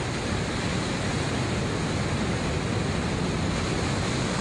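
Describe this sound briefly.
Ocean surf: waves breaking and washing in, a steady rushing wash of white noise.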